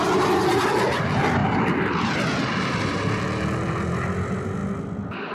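A jet aircraft's engine roar, loud and steady, with a whining tone that slowly rises, cutting off abruptly near the end.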